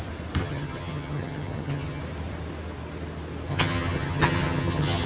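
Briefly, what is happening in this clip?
Basketball bouncing on a hardwood gym floor.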